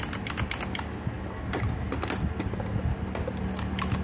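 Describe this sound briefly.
Quick irregular clicks and clacks of a used cordless drill being handled and worked by hand. The drill is very dirty and keeps cutting out because it isn't getting power.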